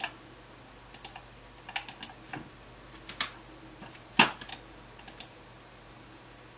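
Scattered clicks from a computer input device used to navigate menus, about a dozen at uneven intervals, some in quick pairs, the loudest a little under four and a half seconds in.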